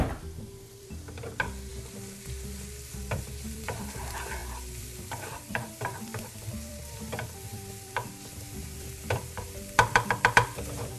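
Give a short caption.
Diced red onion and garlic sizzling in butter in a nonstick frying pan, stirred with a wooden spoon that scrapes and taps against the pan.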